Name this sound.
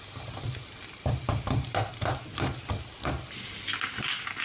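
frying food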